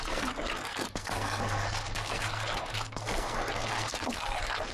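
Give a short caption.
River water rushing and splashing close by, a steady churning with many small sharp splashes and knocks.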